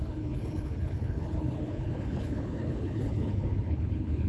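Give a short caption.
Double-stack intermodal train's well cars rolling past.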